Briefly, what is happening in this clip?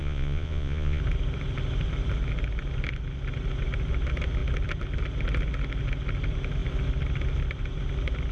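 Light helicopter in level flight, heard from inside the cabin: a steady engine and main-rotor drone with a fast, even beat from the blades.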